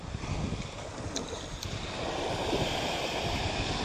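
Sea waves surging and washing over shoreline rocks, with wind gusting on the microphone. Two short clicks about one and a half seconds in.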